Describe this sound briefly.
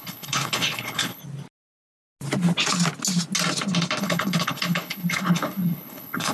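Phillips screwdriver undoing screws on a treadmill's metal frame.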